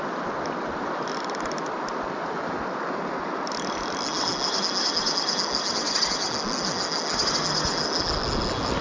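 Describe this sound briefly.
Spinning reel being cranked to play a hooked fish, its gears and pawl ticking steadily, over the steady rush of river current.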